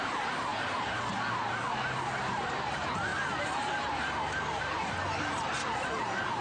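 A yelping siren, quick falling sweeps about three a second, over the steady noise of a large crowd.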